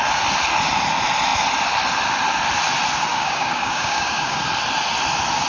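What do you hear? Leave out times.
Large radio-controlled scale model of a BK 117 helicopter in flight: a steady high whine from its power plant over rotor and airflow hiss, the pitch bending slightly as it manoeuvres.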